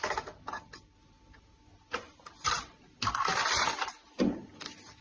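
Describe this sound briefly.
Scattered light knocks, taps and clatters, with quiet gaps between them, of hands handling a plastic toy barn on a windowsill.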